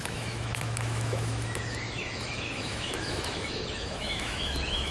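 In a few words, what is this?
songbird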